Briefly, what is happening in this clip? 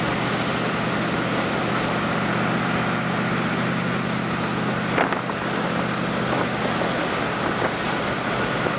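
Steady engine drone and road noise inside a classic car's cabin while cruising on the highway, with a few brief knocks.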